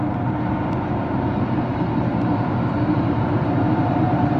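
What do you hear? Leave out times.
Three Union Pacific diesel locomotives leading a freight train, their engines a steady drone with a held tone, growing gradually louder as they approach.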